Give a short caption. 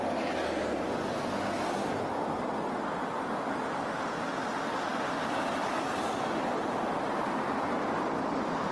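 Two coupled Class 455 electric multiple units running along the track toward the listener and passing close by, a steady rumble of wheels on rail with a few faint clicks.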